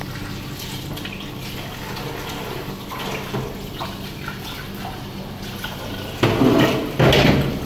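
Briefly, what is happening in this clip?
Water running and dripping.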